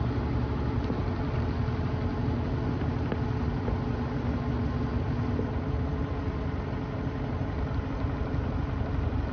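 Front-loading washing machine on its spin cycle, the drum spinning at high speed with a steady whirring hum.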